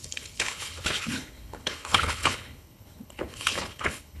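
Pages of a thick paperback book being turned by hand: a series of soft paper rustles and flicks.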